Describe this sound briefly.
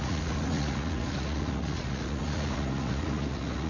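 Snowmobile engine running steadily at trail speed, its pitch dipping and rising a little with the throttle, with wind rushing over the microphone.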